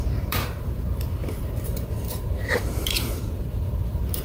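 Hobby knife picking and scraping support material off a 3D-printed plastic part: a scattered series of faint, sharp clicks and short scrapes, the sharpest about half a second in.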